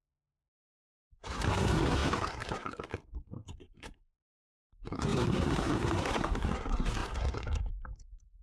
Sound effects > Natural elements and explosions
sounds of rock, brick, stone or debris impact falling sounds. inspired by fate stay night heavens feel lost butterfly berserker vs saber alter and lion king 1/2 movie when timon destroyed the tunnels to make a sky light.
avalanche, break, breaking, brick, bricks, crush, debris, dirt, drop, earth, elemental, fall, falling, gravel, hit, impact, movement, pebbles, rock, rocks, rubble, stone, stones